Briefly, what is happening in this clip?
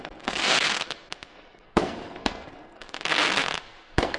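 Fireworks exploding one after another.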